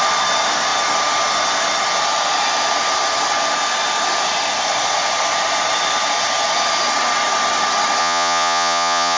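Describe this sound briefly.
Handheld hair dryer running steadily at close range, blowing on wet paint on a canvas to dry it. A loud even rush of air with a steady whine on top.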